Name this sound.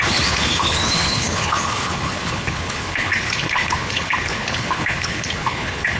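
rain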